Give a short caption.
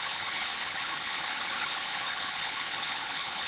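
Diamond wire saw running steadily as its cable cuts through a concrete foundation: an even grinding hiss with a steady high hum.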